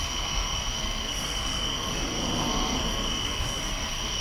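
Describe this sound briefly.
Night-time cricket chorus.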